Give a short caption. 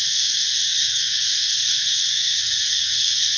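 Dense chorus of insects buzzing in a steady, high-pitched drone that never changes.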